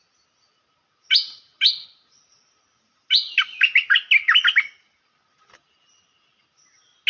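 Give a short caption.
Stripe-throated bulbul singing.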